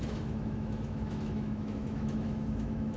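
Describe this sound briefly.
Mercedes-Benz Citaro single-deck bus heard from inside the passenger cabin while under way: the diesel engine and drivetrain running, their pitch rising and falling as the bus picks up and changes speed. Interior fittings rattle and knock now and then.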